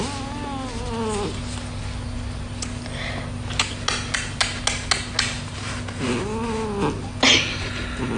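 A British Shorthair cat meowing a few short rising-and-falling calls, at the start and again a little past the middle. Between the calls comes a quick run of about six sharp smacking clicks, followed by one louder click.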